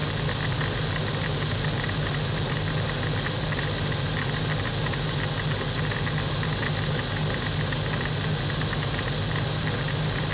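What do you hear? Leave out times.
Microlight aircraft engine and propeller running steadily in flight, very loud and constant, with a steady high-pitched whine over the low engine drone.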